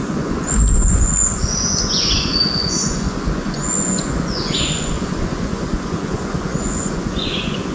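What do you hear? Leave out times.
Birds singing short whistled notes over a quiet river.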